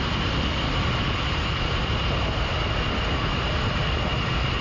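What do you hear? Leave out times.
Vortech-supercharged 2019 Ford Mustang GT's 5.0 V8 with long-tube headers accelerating through the gears: the engine note rises in pitch several times, broken by shifts. A high, steady supercharger whine comes through over the engine in the later part.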